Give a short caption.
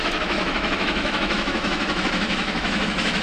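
Two R class steam locomotives double-heading a train at speed, their rapid exhaust beats running together into a steady chuffing as they approach.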